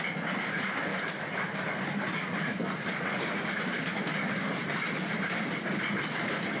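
Heavy hail pelting down: an unbroken clatter of countless hailstones striking hard surfaces, steady in strength.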